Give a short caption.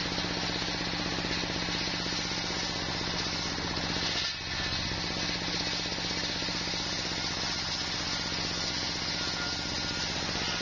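Single-cylinder diesel engine running steadily, driving a large circular saw blade that rips a wadang timber plank lengthwise. Continuous dense machine and cutting noise, with a few brief slight dips.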